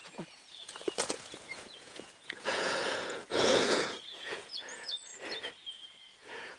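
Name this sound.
elk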